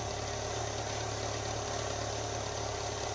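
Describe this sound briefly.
BMW motorcycle engine idling steadily.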